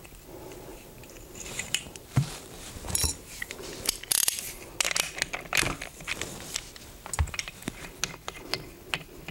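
Metal handling sounds from hand tools and stainless-steel mechanical seal parts on the shafts of a Unibloc PD positive displacement pump: scattered clicks and clinks, sharp knocks about two and seven seconds in, and a scraping rasp about four seconds in. A wrench on a rotor bolt turns the shaft while the seal collars are worked off.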